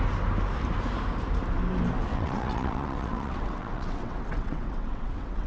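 Steady outdoor rumble of road traffic.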